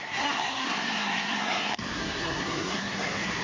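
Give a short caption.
Corvette V8 engine revving, its pitch dipping and climbing again.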